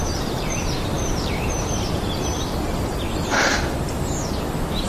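Outdoor ambience of small birds chirping and twittering in short rising and falling calls, over a low steady rumble, with one brief louder noise about three and a half seconds in.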